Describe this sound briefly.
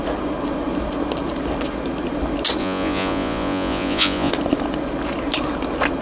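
Close-miked chewing and biting of oven-roasted chicken wings: wet mouth sounds broken by many short, sharp clicks and crackles.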